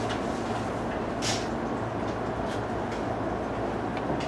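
E233 series electric commuter train running on the rail, heard from the driver's cab as a steady rumble and hum. A few short sharp ticks and hisses cut in now and then, one of them brighter about one and a half seconds in.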